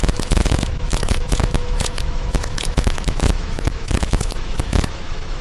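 Heavy rain drumming on a vehicle's windshield and roof, picked up by the dashcam as a dense run of irregular sharp taps and cracks over a steady hiss.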